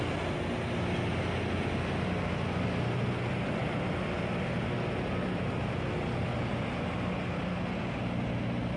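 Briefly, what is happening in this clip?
Loram rail grinder passing close by while grinding the rail: a loud, steady rumble of its diesel engines and grinding stones on the rail.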